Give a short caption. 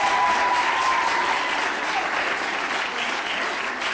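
Audience applauding and cheering, dense and steady.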